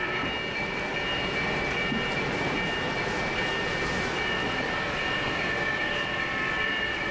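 O-gauge three-rail model passenger train running past on the layout track: a steady rolling rumble of wheels and motors, with high steady tones that come and go.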